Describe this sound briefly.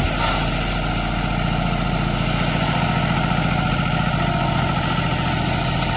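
Diesel tractor engine running steadily.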